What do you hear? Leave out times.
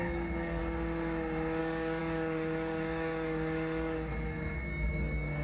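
Chevrolet Cavalier street stock race car's engine heard from inside the cockpit under racing load.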